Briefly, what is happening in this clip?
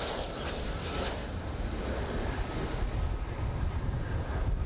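Jet engines of a Boeing 757 airliner on final approach with gear down. The noise fades in.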